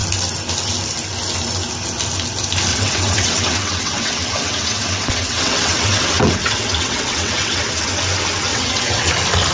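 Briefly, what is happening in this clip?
A few scattered knocks and clicks.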